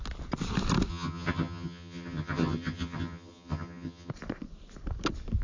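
Boot footsteps crunching in thin snow on new lake ice, an irregular run of crunches and clicks, heaviest about half a second in.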